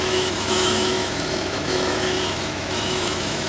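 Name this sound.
disc sander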